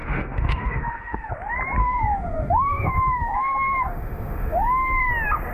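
Riders on an inflatable tube sliding down an enclosed water slide, yelling in about five rising-and-falling cries over a steady rumble of rushing water and the tube on the slide.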